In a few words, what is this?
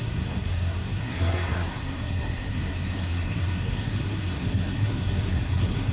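freight train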